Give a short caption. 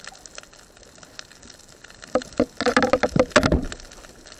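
Underwater sound picked up by a camera in the sea at night.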